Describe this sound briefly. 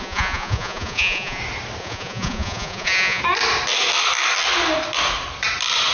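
Hard plastic toy truck clattering and knocking as a baby monkey climbs over it.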